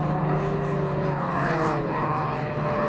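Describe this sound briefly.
Inside the cabin of a ZVW30 Toyota Prius at racing speed.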